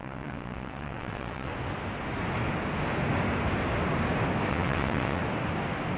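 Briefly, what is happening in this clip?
Ocean surf.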